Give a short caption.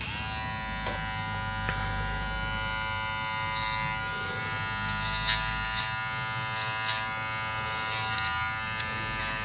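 Small cordless pet finishing trimmer running steadily with an even buzz as it clips the hair on a poodle's paw.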